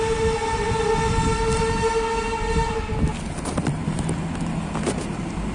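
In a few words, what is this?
train horn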